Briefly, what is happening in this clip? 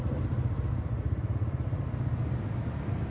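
An electric fan mounted over a charcoal grill, running with a steady low hum.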